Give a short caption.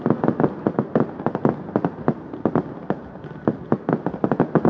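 Fireworks display.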